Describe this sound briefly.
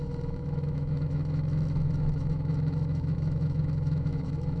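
Vehicle engine running steadily while driving.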